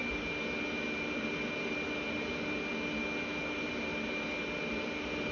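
Narwal T10 robot vacuum's suction fan running steadily with a high whine as the robot drives back to its docking station.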